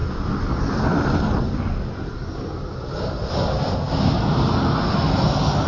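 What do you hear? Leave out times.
Handheld propane torch wand burning with a steady rushing flame as it is played over concrete pavers.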